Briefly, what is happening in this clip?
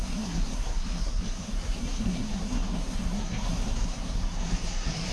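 Ashok Leyland bus engine and road noise heard from inside the cab while driving.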